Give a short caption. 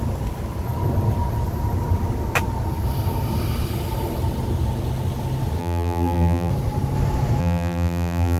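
Steady low rumble of distant motor vehicles.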